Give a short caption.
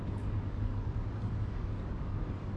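Steady city street traffic: a continuous low rumble of car engines and tyres.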